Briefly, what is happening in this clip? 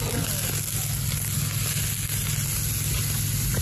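Beef steaks sizzling on the grate of a charcoal kettle grill, a steady hiss.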